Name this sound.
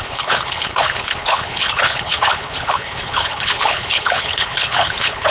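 water splashing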